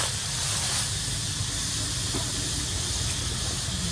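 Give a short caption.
Steady outdoor ambience: an even high hiss over a low rumble.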